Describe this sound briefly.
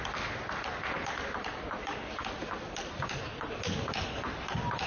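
Table tennis rally.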